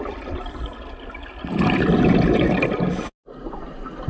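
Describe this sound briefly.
Scuba regulator breathing heard underwater.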